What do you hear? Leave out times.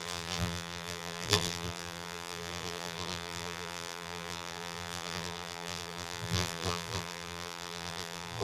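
Metal tongs tossing pancit noodles and vegetables in a large stainless-steel pot, with irregular sharp clinks of the tongs against the pot and a faint sizzle underneath. A steady low hum runs beneath it all.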